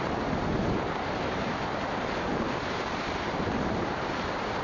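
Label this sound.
wind noise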